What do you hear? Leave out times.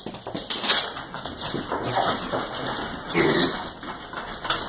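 A miniature schnauzer and a piglet scampering over a hardwood floor.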